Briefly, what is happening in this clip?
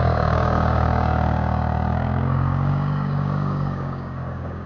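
Quad bike (ATV) engine revving and easing off as the quad drives circles in snow, its pitch rising and falling.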